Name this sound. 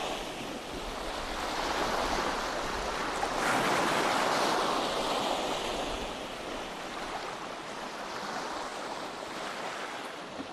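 ocean waves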